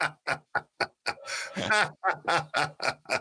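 Hearty male laughter: a long run of 'ha-ha' pulses, about four a second.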